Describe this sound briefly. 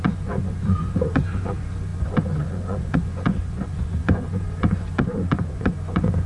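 Steady low electrical hum, like mains hum picked up by the microphone.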